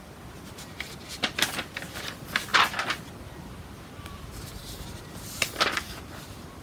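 Sheets of paper rustling as hand-held printed signs are handled and flipped, in several short bursts, the loudest about three seconds in and another near the end.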